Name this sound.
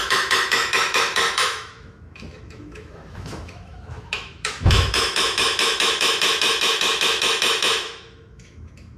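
ratchet wrench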